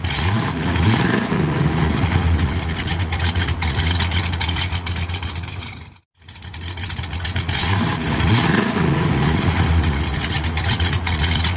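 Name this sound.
car engine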